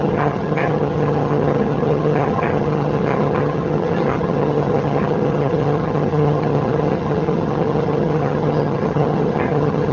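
A steady mechanical hum with a constant mid-pitched whine running underneath, and a few faint light clicks now and then.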